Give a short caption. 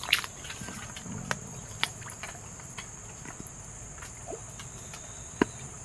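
Tropical swamp-forest ambience: a steady high-pitched drone over a faint hiss, broken by scattered sharp clicks and snaps.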